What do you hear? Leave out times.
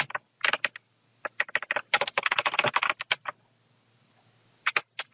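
Typing on a computer keyboard.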